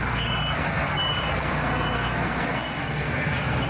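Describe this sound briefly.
Takeuchi compact track loaders' diesel engines running steadily while grading dirt.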